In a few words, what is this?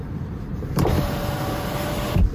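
car sunroof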